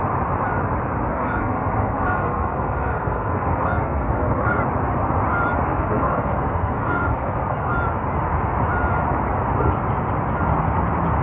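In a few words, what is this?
goose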